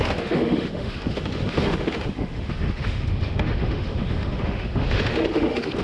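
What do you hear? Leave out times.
Mountain bike being ridden over a rough trail: wind buffeting the microphone and tyres rolling on dirt and rock, with frequent knocks and rattles from the bike.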